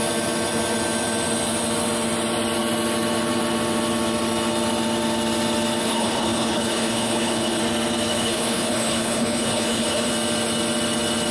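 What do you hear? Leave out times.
Metal lathe running steadily while turning a GG25 cast-iron workpiece.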